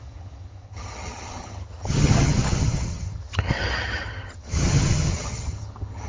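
A person breathing heavily right next to a helmet-mounted microphone: two loud, rushing breaths about two and a half seconds apart over a steady hiss that starts suddenly about a second in.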